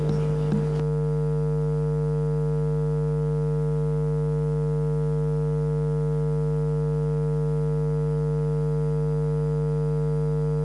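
Steady low electrical mains hum in the sound system, with a couple of faint knocks in the first second and then only the hum.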